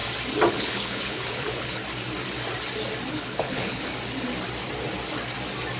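Ground meat sizzling as it lands in hot oil in a wok with browned garlic and onion: a steady frying hiss, with one brief knock under a second in.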